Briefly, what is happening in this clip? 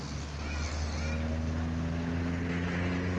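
A heavy diesel engine running steadily and unseen.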